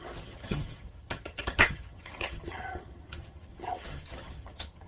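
A tablet being pressed into a folio case: several sharp clicks and knocks as it seats into the case, with soft handling rustle between them.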